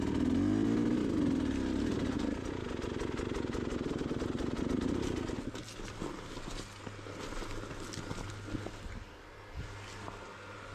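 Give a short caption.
Dirt bike engine running at low revs on a slow trail climb, its pitch rising and falling with small throttle changes.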